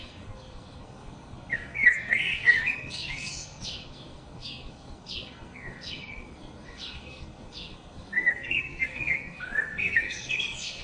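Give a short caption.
House sparrows chirping.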